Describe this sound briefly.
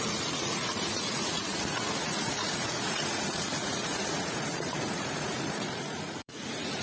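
Steady rushing of a forest stream and small waterfall.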